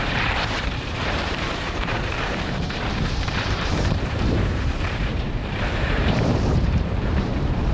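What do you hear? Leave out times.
Wind buffeting the microphone over skis scraping and hissing on packed groomed snow during a fast downhill run.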